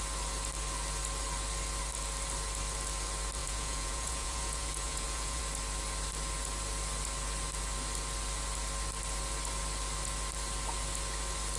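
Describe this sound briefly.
Steady hiss of an outdoor live-cam microphone.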